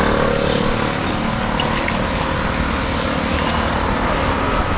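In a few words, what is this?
vehicle engine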